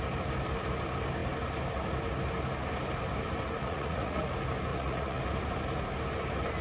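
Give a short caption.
Scania P260 truck's diesel engine running steadily with an even, low hum while it drives the hydraulics of its truck-mounted Fassi crane during a lift.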